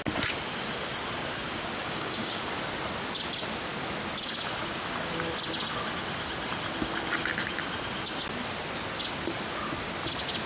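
A small bird giving short buzzy calls, repeated about once a second, over quiet forest background, with a couple of faint knocks.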